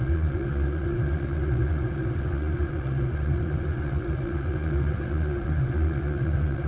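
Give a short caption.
Steady flight-deck hum and low rumble inside an Airbus A330-200 taxiing slowly with its engines at idle.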